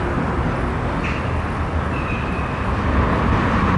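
Steady low background rumble of outdoor ambience, with a brief faint high tone about two seconds in.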